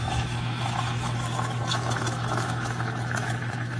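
A thin stream of water poured into a cup of ground coffee, a faint, steady splashing patter as the cup fills, over a steady low hum.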